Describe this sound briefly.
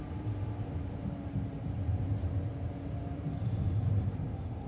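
A 71-931M Vityaz-M tram running on its rails.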